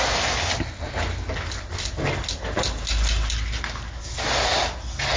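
Plaster hand floats rubbing over a rendered cement wall, a rasping scrub. It fades out about a second in, leaving a run of light ticks, and comes back about four and a half seconds in.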